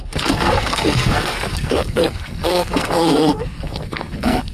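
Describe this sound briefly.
Water splashing and sloshing against the side of a drifting jet ski as a hooked tuna is handled at the surface.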